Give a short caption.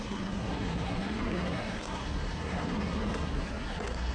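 A motor vehicle's engine running steadily over a rough road, with a low rumble and continuous road and wind noise.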